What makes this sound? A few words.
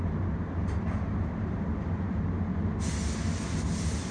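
spray gun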